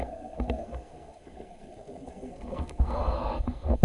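Muffled underwater sound heard through a camera housing: a low rumble of moving water, with a louder rushing, gurgling stretch about three seconds in.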